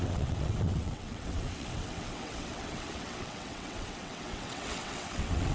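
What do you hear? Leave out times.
Ocean surf washing and breaking against the base of a lava-rock sea arch and cliff, a steady rushing wash, with wind buffeting the microphone in low gusts several times.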